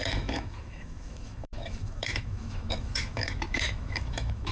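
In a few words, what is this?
wrench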